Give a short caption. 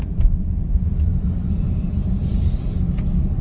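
Low, steady rumble of engine and road noise heard inside a moving car's cabin.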